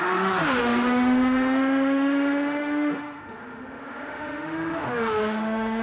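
Porsche 911 Turbo S twin-turbo flat-six with a Kline Inconel exhaust, passing by twice: once about half a second in and again about four and a half seconds in. Each pass is a loud rush in which the engine note drops in pitch, then holds steady as the car moves away.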